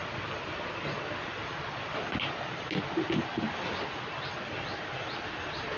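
Steady hiss from the wok cooking on the stove, with a few sharp clicks and knocks about two to three seconds in as the plastic measuring spoon is tapped and put down after salting.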